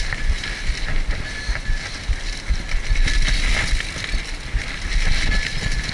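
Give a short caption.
Mountain bike riding over a leaf-covered dirt trail: tyre noise on the leaves and dirt.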